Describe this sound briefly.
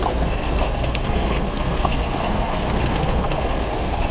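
Water running and trickling steadily into a small rock-lined garden pond.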